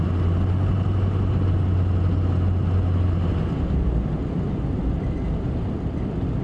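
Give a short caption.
Pickup truck cabin noise while driving on a snow-covered highway: a steady drone of engine and tyres.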